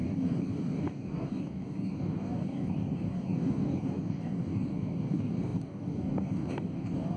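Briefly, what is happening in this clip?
Jet airliner cabin noise heard from a window seat during the climb after takeoff: a steady, low roar of the engines and rushing air.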